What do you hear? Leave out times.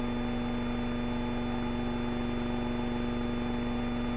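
Steady electrical hum with a faint hiss, unchanging throughout, with no sound from the scene itself.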